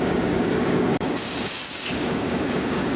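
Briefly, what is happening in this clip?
EMD F-unit diesel locomotives idling close by: a steady, even engine hum.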